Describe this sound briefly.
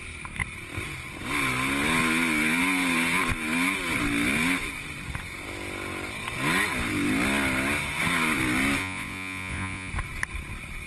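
Yamaha motocross dirt bike engine under hard riding.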